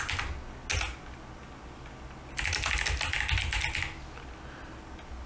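Typing on a computer keyboard: a few scattered keystrokes in the first second, then a quick run of keystrokes lasting about a second and a half.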